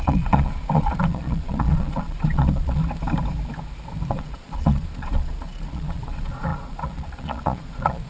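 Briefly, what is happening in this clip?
Water lapping and slapping against a plastic kayak hull, with a steady low rumble and irregular knocks and splashes.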